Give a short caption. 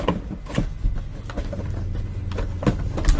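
Cardboard trading-card boxes and packs being handled and opened by hand: scattered taps, clicks and rustles, with a few firmer thumps.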